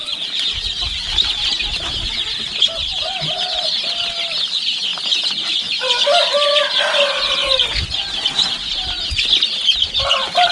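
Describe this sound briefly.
A dense chorus of chicks and young pheasants peeping.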